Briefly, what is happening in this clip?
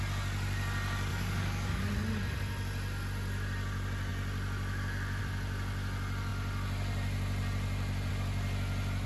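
Honda K20 four-cylinder engine running at a steady idle, with an unhealthy-sounding noise over it from the power steering pump. The reused old pump is blamed for the noise.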